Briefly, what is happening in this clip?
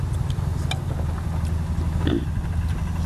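An engine idling steadily nearby, a low even hum, with a few sharp clicks of spoons on the dishes.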